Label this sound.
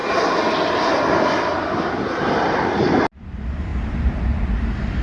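jet airliner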